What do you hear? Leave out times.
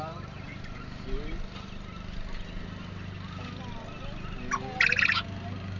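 Coturnix quail calling.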